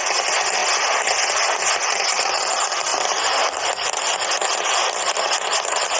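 Festival fireworks going off in a dense, rapid barrage, the many crackling explosions running together into one continuous crackle.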